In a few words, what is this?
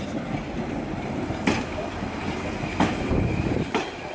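train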